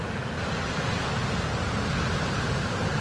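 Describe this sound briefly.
Steady outdoor background noise.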